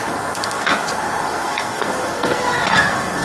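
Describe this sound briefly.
A few sharp knocks and clicks from a gaming chair being fitted together: the seat dropped onto the base's gas-lift cylinder and settled into place.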